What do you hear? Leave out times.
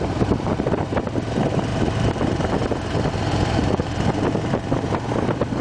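Harley-Davidson Fat Bob's air-cooled Twin Cam 96 V-twin running at road speed, with wind rushing over the microphone.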